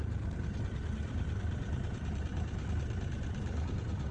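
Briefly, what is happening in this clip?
Small outboard motor on an inflatable dinghy running steadily at low trolling speed, with wind and water noise over it.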